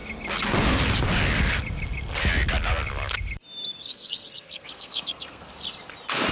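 Loud, rumbling noise that cuts off abruptly just under three and a half seconds in, leaving small birds chirping. Near the end a short, loud burst of noise cuts off suddenly.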